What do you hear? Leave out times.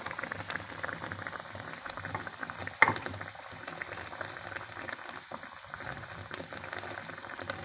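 Thick curry sauce with tuna roe bubbling at a steady simmer in a pan, a continuous crackle of small pops, with a few louder sharp clicks here and there.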